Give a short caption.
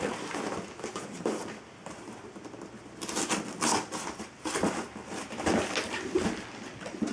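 Cardboard shipping box being handled and opened by hand.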